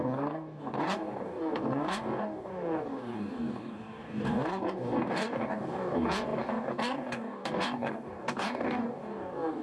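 Nissan GT-R's twin-turbo V6 being revved hard again and again, each rev rising and dropping back within about a second. Sharp pops and cracks from the exhaust come between the revs.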